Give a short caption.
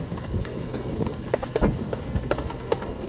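Fireworks display: aerial shells bursting in an irregular string of booms and pops.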